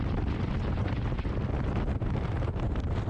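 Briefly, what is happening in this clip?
Wind roaring over the microphone of a fishing boat under way across the lake, with the boat's motor and the rush of water mixed in beneath. A steady, loud, deep rumble that barely changes.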